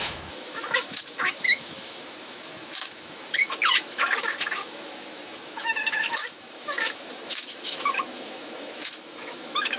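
Staple gun firing staples through wire mesh netting into a wooden gate frame: about five sharp clacks, irregularly spaced a second or more apart. High squeaky sounds come between them.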